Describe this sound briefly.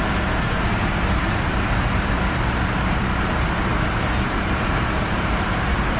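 Steady road traffic noise: a continuous low rumble with no distinct events.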